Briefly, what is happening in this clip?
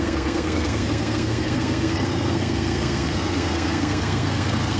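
An M3 Grant medium tank's Continental R-975 nine-cylinder radial engine running steadily near idle as the tank drives slowly.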